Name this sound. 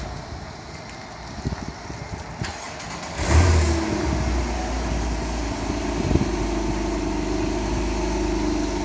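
car engine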